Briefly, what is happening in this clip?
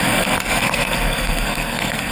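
Dirt bike engine accelerating hard again and again, its pitch rising through each gear and dropping back at every shift.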